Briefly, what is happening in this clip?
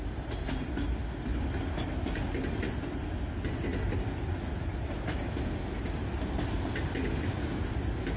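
Freight train's autorack cars rolling past, steel wheels clacking on the rails over a steady low rumble.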